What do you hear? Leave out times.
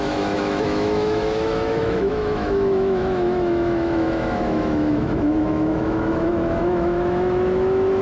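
Late model stock car's V8 engine heard from inside the cockpit under race load.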